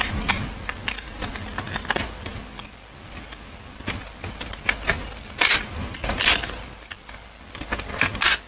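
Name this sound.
brake shoes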